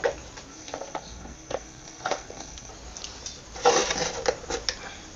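Handling noise as a table fan's power cord and plug are handled for plugging in: scattered light clicks and rustles, then a louder cluster of scraping clicks about three and a half seconds in.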